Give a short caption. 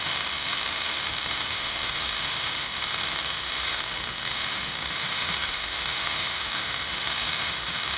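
MIG welding arc crackling steadily as a bead is run.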